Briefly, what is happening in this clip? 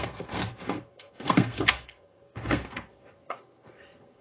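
Knocks, clicks and rustling from hands handling a plastic RC pistol-grip transmitter and rummaging in a small cardboard box to fit its batteries, in about five short separate bursts.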